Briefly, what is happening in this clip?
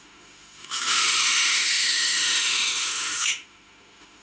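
A steel straight-razor blade rubbed on wet sandpaper.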